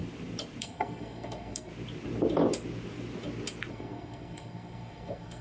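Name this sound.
camera handling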